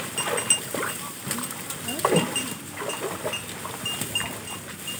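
Water buffalo herd at a muddy pond: a few short animal calls, with quick high clinks repeating about twice a second.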